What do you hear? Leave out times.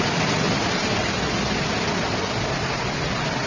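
Torrent of floodwater rushing down a street, a loud, steady wash of water noise.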